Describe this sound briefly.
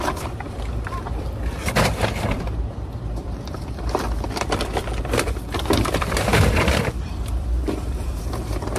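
Metal shopping cart rattling and clattering as it is pushed over parking-lot pavement, with paper grocery bags rustling and knocking as they are handled, over a steady low rumble.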